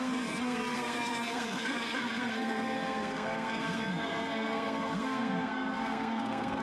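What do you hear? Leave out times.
Several radio-controlled racing boats running laps together, their motors sounding at once with pitch swooping down and up again several times as boats pass.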